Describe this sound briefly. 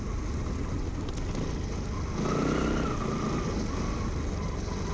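Single-cylinder motorcycle engine heard from on board while riding a rough dirt trail, its pitch rising and falling with the throttle, under steady wind rush and short knocks from the bumpy ground.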